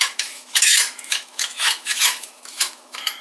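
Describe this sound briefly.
Metal quad rail handguard being slid over a Remington 870 shotgun's barrel and magazine tube: irregular metal clinks, knocks and scrapes, with short quiet gaps between them.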